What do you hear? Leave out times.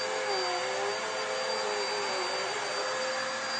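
Vacuum cleaner running steadily: a constant whine over a broad rush of air.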